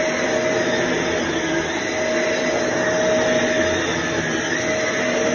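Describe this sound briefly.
Upright vacuum cleaner running while being pushed over carpet: a steady rush of air with a constant motor whine.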